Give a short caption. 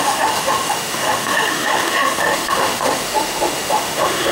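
Bristle brush dabbing and scrubbing a thick glue-based ground onto a wooden panel in quick, short strokes: a faint, fast, irregular patter of soft ticks.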